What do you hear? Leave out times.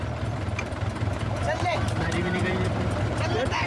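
Mahindra 575 tractor's diesel engine idling with a steady, low, even rumble.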